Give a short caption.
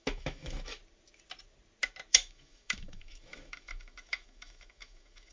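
Phillips screwdriver turning screws out of a steel safe-lock cover: small, irregular clicks and taps of the driver tip and metal parts, a few sharper knocks among them.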